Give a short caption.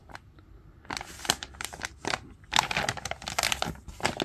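Plastic packaging of a Match Attax Mega Starter Pack crinkling in irregular bursts as it is handled and opened.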